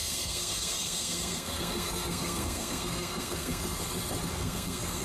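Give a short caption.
Railway train running, a steady rumble with the wheels clacking over the rail joints.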